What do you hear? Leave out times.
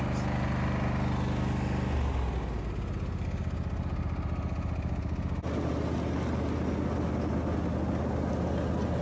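Husqvarna riding lawn mower engine running steadily while cutting long grass.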